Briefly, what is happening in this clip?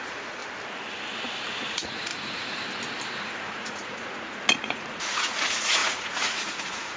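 Meat sizzling on a hot grill pan.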